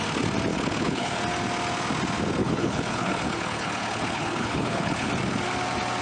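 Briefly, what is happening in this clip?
Telehandler's Cummins B3.9 four-cylinder diesel running under way, its pitch rising and falling as it drives and manoeuvres.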